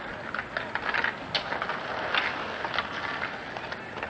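Street hockey sticks clattering: an irregular run of sharp clacks as the sticks strike each other and the asphalt in a scramble at the goal.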